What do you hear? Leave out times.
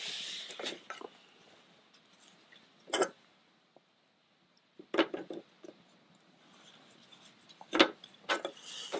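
Paper tissue rustling and rubbing over a metal plate as it is wiped clean, with scattered light knocks of the plate against the wooden table.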